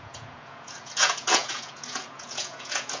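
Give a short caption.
Trading card pack wrapper crinkling and crackling as it is torn and unfolded by hand, in a run of small sharp crackles.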